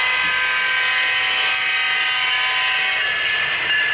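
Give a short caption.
Model diesel locomotive sound decoder, played through the locomotive's small speaker.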